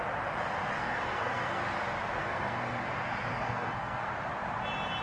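Steady, even hum of distant city traffic. A brief high tone sounds over it near the end.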